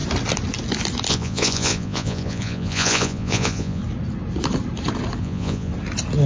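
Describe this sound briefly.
Toiletries and plastic-wrapped packets being tossed and pushed into a zippered cosmetic pouch: irregular crinkling of plastic packaging and small clicks and knocks of bottles and tubes.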